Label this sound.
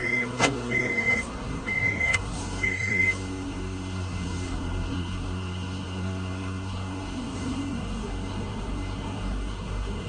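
car engine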